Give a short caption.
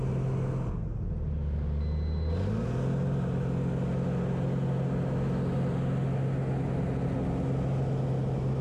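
Pitts Special biplane's piston engine and propeller running steadily at high power, heard from the open cockpit with wind noise.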